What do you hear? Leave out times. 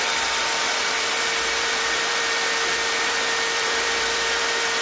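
A table-mounted power cutter's motor running continuously with a steady high whine.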